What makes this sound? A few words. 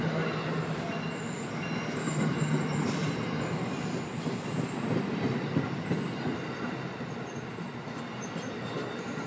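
passenger train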